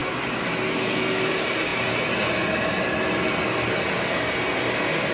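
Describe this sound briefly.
Workhorse upright vacuum cleaner running steadily as it is pushed over carpet.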